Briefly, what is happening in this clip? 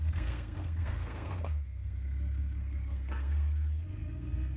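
Jeep Grand Cherokee WJ engine running at low revs while crawling over rocks, the throttle rising and falling. Scattered knocks and scrapes of the tyres and underbody on stone.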